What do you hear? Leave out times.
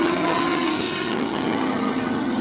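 Several winged sprint car engines racing together on a dirt oval, their pitches overlapping and rising and falling again and again as the cars accelerate and back off.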